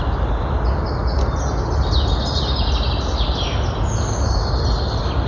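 Several songbirds singing and chirping in a woodland, with short, repeated, quick notes over a steady low background rumble.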